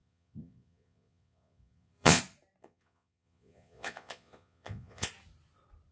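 EDgun Lelya 2.0 .22 PCP air rifle discharging as its trigger breaks under a slow pull, a single sharp crack about two seconds in. A few lighter clicks and knocks follow, then a smaller snap.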